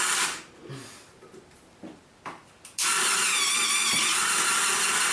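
Small electric motor of a homemade pulley-and-string cat toy running with a steady whir, winding down about half a second in. After a quiet stretch with a few light clicks, it starts again abruptly about three seconds in and runs steadily.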